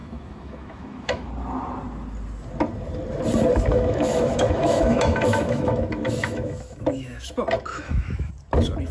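A 1957 Lister D stationary engine being spun over by hand to check the magneto for spark, giving a run of mechanical clicking and rattling that builds about a third of the way in and eases off near the end. The magneto, its points just cleaned, is making a spark, and the engine has only a little compression.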